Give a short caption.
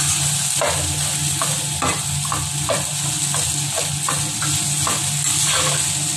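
Chopped okra frying in oil, sizzling steadily while a spatula stirs it through the pan.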